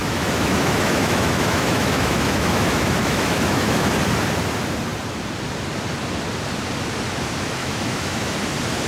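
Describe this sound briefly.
Sankai Falls, a three-tiered waterfall, with water cascading over rock steps: a steady rush of falling water.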